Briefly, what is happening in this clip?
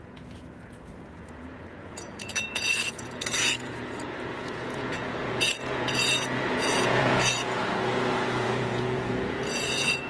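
A metal hand trowel scooping gritty potting soil with small clay pebbles and tipping it into a plastic pot.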